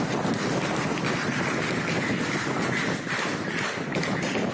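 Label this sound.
applause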